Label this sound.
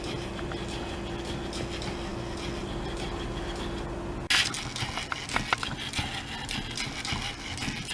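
robot motor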